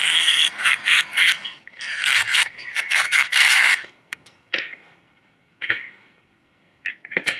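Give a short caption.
Rotary tool on a flexible shaft running with a steady whine.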